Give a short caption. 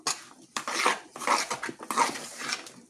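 Metal spoon stirring dry farofa in an aluminium pan.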